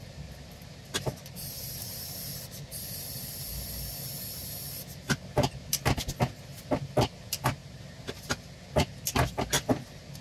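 Small hand snips cutting stray plastic filament strands off a 3D-pen model: about a dozen sharp clicks of the blades closing over roughly five seconds. A faint steady high hiss runs before the snipping and comes back near the end.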